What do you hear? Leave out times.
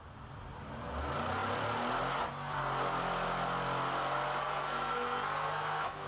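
Mercedes-AMG 5.5-litre V8 running on an engine test bench.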